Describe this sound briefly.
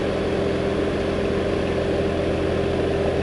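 Mercedes-Benz G 400 d's 2.9-litre inline-six turbo diesel running steadily at low revs as the G-Class crawls slowly over uneven off-road ground.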